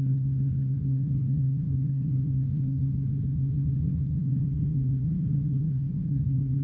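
Volkswagen MK5 GTI's turbocharged four-cylinder engine idling steadily through a newly fitted turbo-back exhaust (APR downpipe, AWE cat-back with dual tips). The exhaust gives a low, even drone, with no revs.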